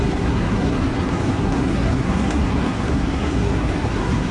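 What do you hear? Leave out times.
Flood-swollen creek running high and fast: a steady rushing of water.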